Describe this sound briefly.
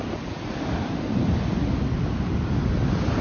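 Heavy, wind-churned surf breaking and washing up a sandy beach, with gusty wind buffeting the microphone.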